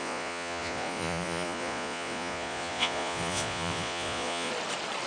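Steady rush of meltwater running over wet rock, with two faint sharp clicks about three seconds in.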